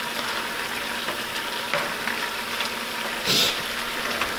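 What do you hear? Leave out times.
Spiced butter-and-onion seafood sauce sizzling gently in a nonstick pan while it is stirred with a spoon, with light clicks of the spoon against the pan.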